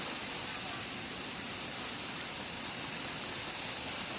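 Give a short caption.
Mountain stream water rushing over a rock ledge in a small cascade: a steady, even rush.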